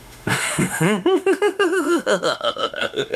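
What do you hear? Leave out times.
A man's laugh.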